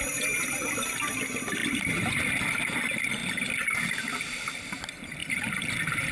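Scuba divers' exhaled bubbles heard underwater: a bubbling wash with a few sharp clicks that builds about one and a half seconds in and fades near the end.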